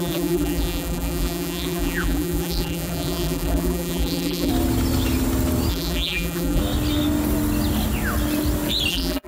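Birds chirping, short calls scattered throughout over a steady low drone. The sound cuts out abruptly for a moment near the end.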